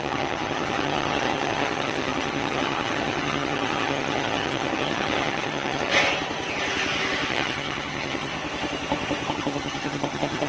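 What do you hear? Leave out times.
Engine-driven circular sawmill running, its large blade ripping a soft kapok (randu) log lengthwise, over the engine's steady, rapid beat.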